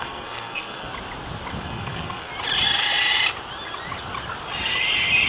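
Frigatebird calls: two calls of about a second each, the first near the middle and the second near the end, over a low steady rumble.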